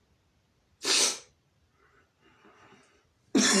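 A man sneezes once, short and sharp, about a second in, then breathes faintly. Near the end he breaks into a loud laugh and a cough.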